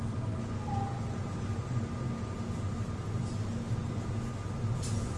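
Korail 3000-series Mitsubishi GTO electric multiple unit running at steady speed, heard from inside the passenger car: an even low rumble and hum of wheels and running gear, with a sharp click about five seconds in.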